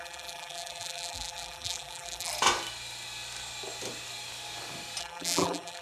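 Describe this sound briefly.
Irregular knocks and a ringing clink from a glass bottle and jar being handled and set down, over a steady low hum.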